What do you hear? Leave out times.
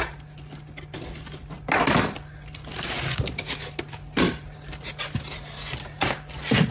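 Yellow plastic insulating sheet being peeled and pulled off a lithium pouch-cell battery pack: a series of irregular crinkling and tearing sounds with sharp crackles.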